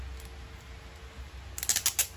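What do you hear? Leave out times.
Clear plastic sleeve and paper card crinkling as they are handled.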